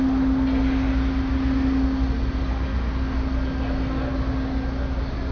仁愛黃昏市場, Luzhu Dist., Taoyuan City - Traditional evening market
Traditional evening market, traffic sound